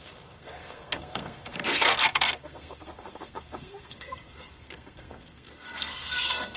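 Two loud scraping, rubbing noises, a short one about one and a half seconds in and a longer, grating one about five and a half seconds in, with small knocks and rustles between them.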